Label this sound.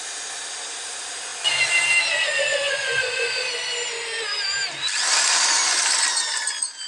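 drill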